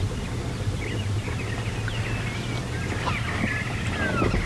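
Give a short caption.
Outdoor bush ambience: a long, evenly pulsing trill runs through the first two-thirds.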